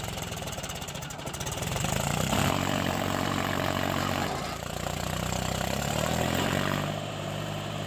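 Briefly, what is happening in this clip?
Small engine of a homemade mini tractor running while it pulls a fully loaded trolley.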